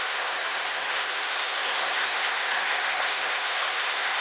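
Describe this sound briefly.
Rain falling steadily, an even hiss.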